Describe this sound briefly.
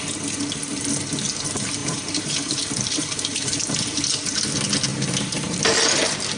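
Tap water running steadily into a stainless steel sink and splashing over makeup brushes as they are rinsed by hand, with a few louder splashes.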